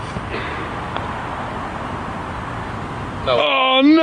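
A putter strikes a golf ball with one faint click about a second in, over steady outdoor background noise. Near the end a man lets out a loud, drawn-out exclamation as the putt stops just short of the hole.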